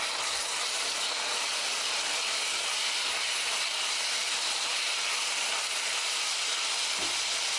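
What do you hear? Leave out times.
Chopped tomatoes sizzling in hot oil in a frying pan: a loud, steady hiss that jumps up as they go in, with a couple of faint knocks of a spoon on the pan.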